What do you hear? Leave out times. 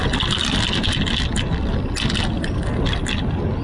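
Steady low rumble of wind and road noise on a bicycle-mounted action camera while riding, broken several times by short bursts of clattering rattles as the bike goes over bumps.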